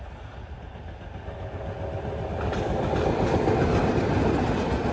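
Class 66 diesel locomotive, with its two-stroke V12 engine, approaching and passing close by. The engine and the wheels clattering on the rails grow louder over the first three seconds and are loudest as the locomotive goes by.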